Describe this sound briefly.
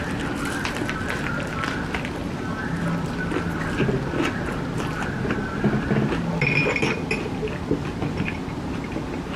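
Close-up eating sounds: biting into and chewing a bulgogi burrito in a flour tortilla, with small crunches and clicks throughout.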